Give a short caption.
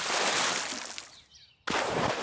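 Water splashing as a doll plunges into a toy swimming pool.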